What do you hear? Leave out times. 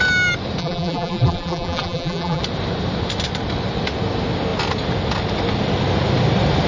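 Airflow rushing steadily past a glider's cockpit, with a flight variometer beeping in strings of short beeps.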